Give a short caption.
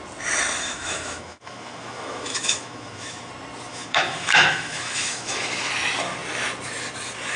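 Uneven rubbing strokes on wood, in short bursts with pauses, and a few sharp knocks.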